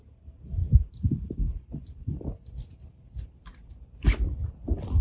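Handling noise as a rifle scope is unfastened and lifted off a return-to-zero scope mount: a string of low, dull thumps and knocks, with a sharper knock about four seconds in.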